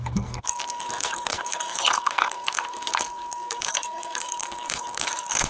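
Hand wire strippers working on the ends of copper house wires: a series of sharp, irregular clicks and snaps from the metal jaws as the insulation is stripped.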